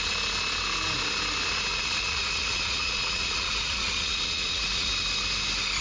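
A high-speed power-tool motor running with a steady high-pitched whine, then winding down in pitch as it is switched off at the very end.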